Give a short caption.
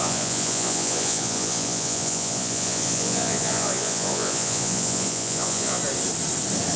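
Steady running noise of a multi-layer mesh-belt dryer, with a constant high hiss, over indistinct voices.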